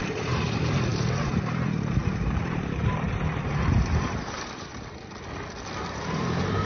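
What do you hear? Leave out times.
Compact tractor engine running as the tractor is driven around, its pitch and loudness rising and falling as it comes near and moves away several times.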